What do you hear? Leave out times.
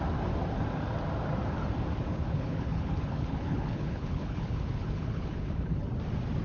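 Steady outdoor rumble of wind and distant traffic.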